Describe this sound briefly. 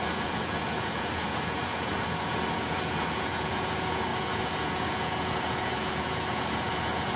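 Hook-lift garbage truck's diesel engine running under load with a steady hydraulic whine while the container is pulled onto the truck.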